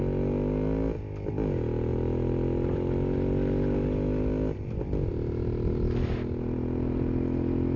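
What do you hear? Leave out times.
Single-cylinder motorcycle engine riding over rough grass.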